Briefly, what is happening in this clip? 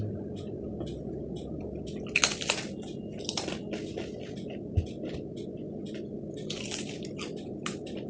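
Crispy zaatar manoushe flatbread being bitten and chewed.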